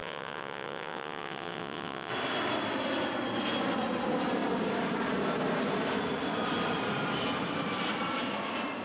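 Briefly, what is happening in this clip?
Boeing 757-200 airliner on landing approach flying past.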